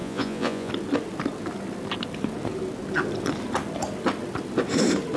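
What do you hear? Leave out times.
Close-miked chewing and mouth sounds of a person eating rice and side dishes by hand: soft wet clicks and crunches.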